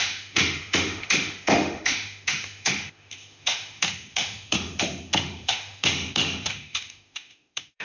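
Wooden pestle pounding fresh mint, green chilies and coriander in a mortar to make chutney: a steady run of dull knocks, about three a second, that stops just before the end.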